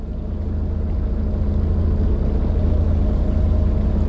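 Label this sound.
boat engine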